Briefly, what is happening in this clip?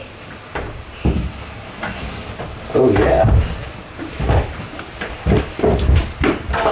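Footsteps going down stairs: a run of irregular thuds and knocks.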